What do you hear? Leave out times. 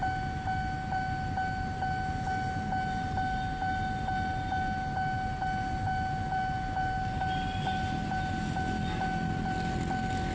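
Railway level-crossing warning alarm sounding one steady high tone without a break, over the low rumble of idling motorcycle and bus engines waiting at the lowered barrier.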